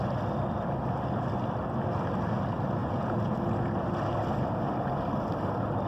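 Steady low rushing noise, like wind on the microphone, with no distinct events.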